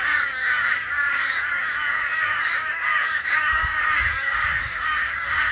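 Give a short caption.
A large group of crows cawing all at once, a continuous overlapping chorus of calls with no break.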